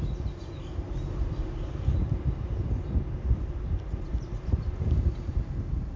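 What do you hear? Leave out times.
Car driving along a town road: a steady low rumble of road and wind noise.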